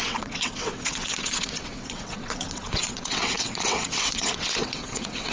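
Hamburgers being bitten and chewed close to the microphone, with paper wrappers crinkling: faint, irregular short crunchy clicks and rustles.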